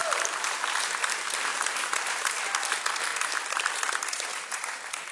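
Audience applauding steadily as a graduate crosses the stage, the clapping thinning out near the end. One voice in the crowd gives a single held cheer right at the start.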